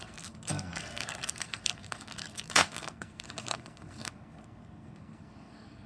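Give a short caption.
Foil wrapper of a Prizm baseball card pack torn open and crinkled by hand.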